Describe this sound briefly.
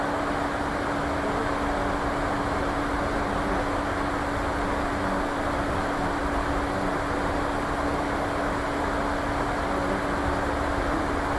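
Steady hiss with a constant low hum: open-microphone background noise during a silent stretch of a screen recording.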